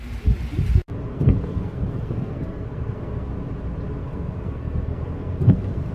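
About a second of rain and wind in the open, with dull buffeting thumps on the microphone. It is then cut off sharply by the steady low rumble of a car cabin with the engine running in the rain, with two dull knocks.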